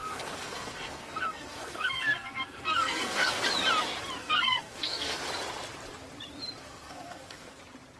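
Ocean waves washing in, with birds calling over them in short chirps. The surf swells loudest about three and a half seconds in, and the calls thin out in the second half.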